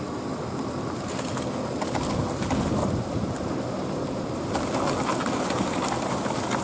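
Dry pine branches cracking and snapping as a fallen tree's limbs are handled and pulled aside. The sharp cracks come in scattered clusters over a steady low rumble.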